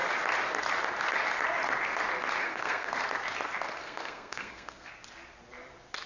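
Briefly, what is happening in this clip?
Room full of people applauding.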